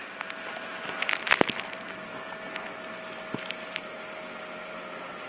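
Scattered sharp clicks and knocks over a steady hum, with a tight cluster of them about a second in. They fit handling noise from a handheld camera being gripped and zoomed.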